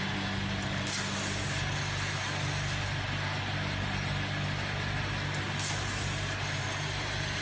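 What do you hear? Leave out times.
ATM 8200 rotary stand-up pouch packaging machine running: a steady motor hum and mechanical clatter.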